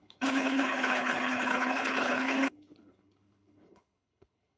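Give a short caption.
A click of the power button on a Cuisinart grind-and-brew coffee maker.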